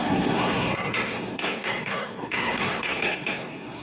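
Toy xylophone's metal keys struck with a mallet: about a dozen quick, irregular ringing notes of several different pitches, starting about a second in.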